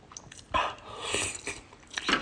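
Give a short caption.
Wet close-up eating of chewy octopus: slurping a tentacle in and chewing it, with many sharp wet mouth clicks and smacks.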